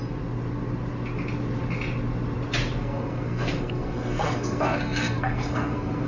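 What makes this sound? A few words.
dishes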